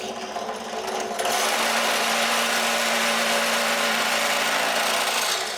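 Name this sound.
drill press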